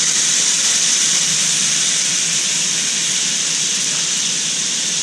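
Lionfish fillets frying in butter in a hot pan: a steady sizzle, while fresh lemon juice is squeezed into the pan.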